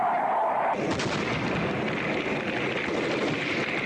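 Vietnam War newsreel sound: an aircraft's engine note, falling slightly in pitch, gives way suddenly about a second in to dense, rapid crackling of gunfire and explosions.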